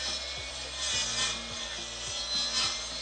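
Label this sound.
mitre saw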